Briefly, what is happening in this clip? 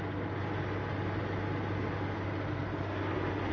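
Farm tractor's diesel engine running while driving, heard from aboard.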